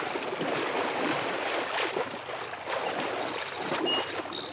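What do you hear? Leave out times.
Swimming-pool water sloshing and lapping against the pool wall, gradually settling and dying away to near silence.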